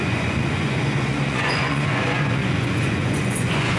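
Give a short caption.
Large stainless steel pot at a vigorous rolling boil: a steady churning noise over a low hum.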